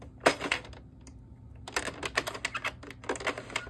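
Light plastic clicking from an Addi 46-needle circular knitting machine as loops are lifted off its needles one at a time during a cast off. There is a single click about half a second in, a quick run of clicks around two seconds in, and a few more just after three seconds.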